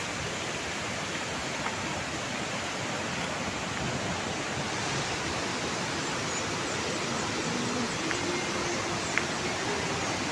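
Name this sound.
waterfall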